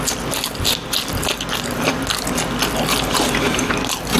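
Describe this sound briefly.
A person chewing a mouthful of BHC cheese balls, cheese-filled dough balls: a continuous run of crackly crunching and wet chewing sounds.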